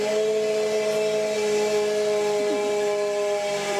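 Helium gas rushing from a pressure tank through the fill line into a weather balloon: a loud, steady whistling hiss whose pitch drifts slightly.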